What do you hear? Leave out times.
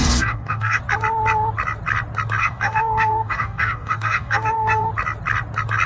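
Mallard ducks quacking.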